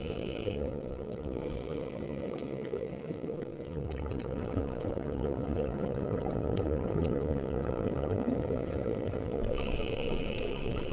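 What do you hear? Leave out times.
Muffled underwater rumble picked up through a GoPro housing, with a scuba diver breathing through a regulator.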